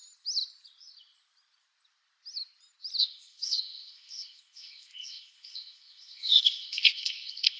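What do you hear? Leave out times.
Calandrella larks (ヒメコウテンシ) calling: repeated short, high chirps and twittering in bursts.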